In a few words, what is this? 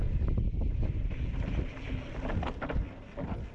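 wind noise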